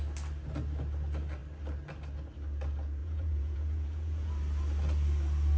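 Several sharp clicks and taps, about a second to three seconds in, from tools and hands working the screws of a floor monitor's amplifier panel, over a steady low rumble.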